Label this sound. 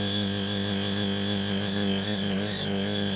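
tiller engine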